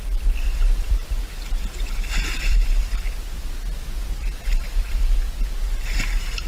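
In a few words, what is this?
fish splashing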